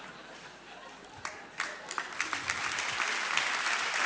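Live audience clapping: a few scattered claps about one and a half seconds in, building into steady applause.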